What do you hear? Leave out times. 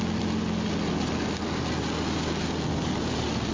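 Car driving on a wet road in rain, heard from inside the cabin. The engine hums and its pitch steps up and down with speed, over a steady hiss of tyres and rain.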